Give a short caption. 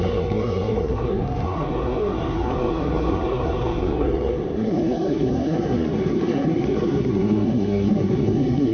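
600cc micro sprint engine running hard at high revs in a dirt-track race. The pitch rises and falls as the throttle opens and lifts, with deeper dips as it goes into the turns.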